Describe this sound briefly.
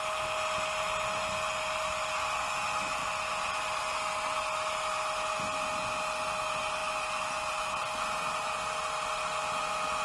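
Small electric oil extractor pump running with a steady whine, sucking engine oil up through a thin tube pushed down the dipstick hole.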